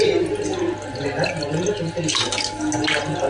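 Water in an aquarium tank splashing and dripping as a hand moves goldfish about in a net, with a few sharp drips, the loudest about two and a half seconds in. A steady low hum runs beneath.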